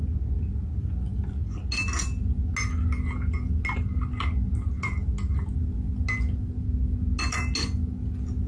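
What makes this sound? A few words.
teaspoon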